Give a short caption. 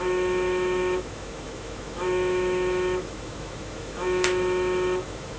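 iPhone ringing for an incoming call with a repeating buzzing tone.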